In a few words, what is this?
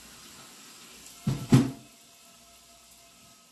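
water tap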